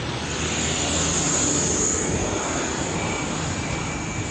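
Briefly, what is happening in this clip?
Road traffic crossing a steel truss bridge: motorcycles, cars and trucks passing.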